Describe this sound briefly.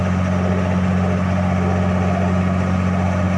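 A rigid inflatable pilot boat's engine running steadily under way, a constant low drone with water rushing along the hull.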